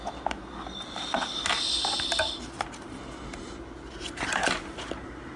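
A small cardboard product box handled in the fingers: scattered light taps and clicks, a scraping rustle lasting about a second from about one and a half seconds in, and a brief cluster of sharper knocks about four and a half seconds in.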